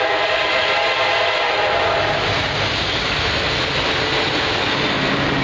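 Horn of an oncoming Norfolk Southern GE C40-9 diesel locomotive sounding a chord over the steady rumble and clatter of a double-stack freight train rolling past. The horn stops about two seconds in, and the locomotive's diesel engine comes up as it passes.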